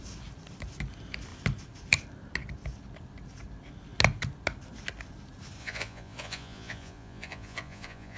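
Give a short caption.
Small sharp clicks and scrapes of plastic as a pry tool works around a plastic electric-shaver casing, levering at its snap-fit side clips.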